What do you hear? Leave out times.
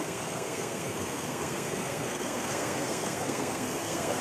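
River water rushing steadily over rock cascades and a small waterfall into a pool, as a continuous sound of white water close to the microphone.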